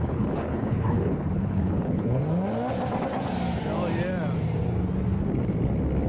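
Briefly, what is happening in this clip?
A line of cars driving past one after another. Each engine's pitch slides as the car goes by, and the sound swells and fades with every passing car.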